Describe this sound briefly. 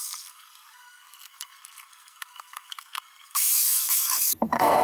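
Woodworking sounds.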